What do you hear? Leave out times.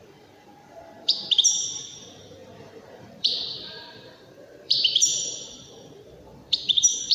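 European goldfinch singing in four bursts of short, bright twittering phrases. Each phrase starts sharply and trails off.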